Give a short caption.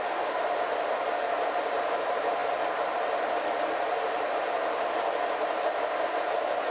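Horizontal boring mill running steadily with a whir that holds one strong mid-pitched tone, its brazed-carbide boring bar taking a 1/8-inch roughing cut in a welded connecting-rod bore at 335 RPM.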